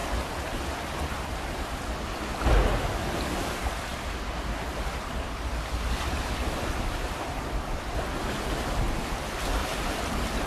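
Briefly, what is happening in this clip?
Flood-swollen stream rushing steadily.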